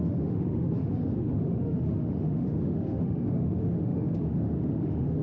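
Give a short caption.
Steady low rumble of an airliner's engines and airflow heard inside the passenger cabin, with a few faint clicks scattered through it.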